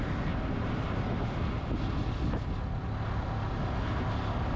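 Wind rushing over the microphone with the steady drone of a Yamaha R15's single-cylinder engine beneath it, the motorcycle cruising at a constant speed.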